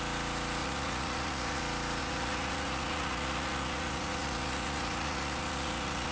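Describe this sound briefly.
Harbor Freight 2500 PSI pressure washer's 160cc gasoline engine running steadily while the water jet sprays. The spray and the engine's note change together a couple of times.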